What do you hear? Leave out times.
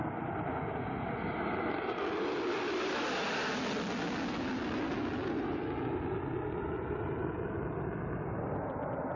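F-35 fighter's single F135 jet engine in afterburner, a continuous jet rumble and hiss from a passing aircraft.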